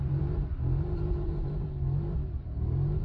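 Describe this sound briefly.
BMW drift car's engine heard from inside the cabin, revving hard as it is drifted, its pitch rising and falling quickly with the throttle.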